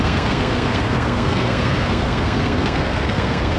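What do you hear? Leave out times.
Loud, steady wind noise rushing over the microphone of a motorcycle at road speed, with the engine's steady note underneath.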